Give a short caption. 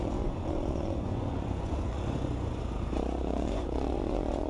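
Dirt bike engine running under load while riding a gravel track, heard from on the bike itself. The engine note rises and falls repeatedly with the throttle, with some clatter and scraping underneath.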